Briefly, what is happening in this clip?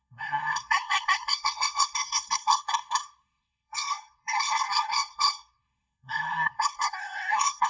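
Corrector combination mouth-blown goose call sounding goose honks in about a dozen runs with short pauses between them. Some runs are fast strings of short clucking honks; others are longer honks that bend upward in pitch.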